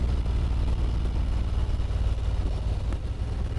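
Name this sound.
motorcycle engine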